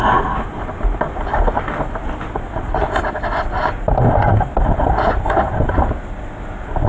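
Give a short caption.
Knocks, scrapes and clatters of a tumble dryer's condenser unit being handled and set down on a stainless steel sink draining board.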